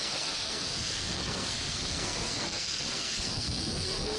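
Zipline ride at speed: wind rushing over the microphone together with the trolley running along the steel cable, a loud, steady rushing hiss with a bright high band. A held tone comes in near the end.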